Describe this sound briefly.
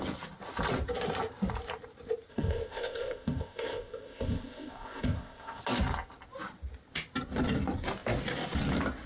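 PVC drain pipes and plastic fittings being handled and laid in a dirt trench: irregular knocks and clicks of plastic on plastic and on the ground.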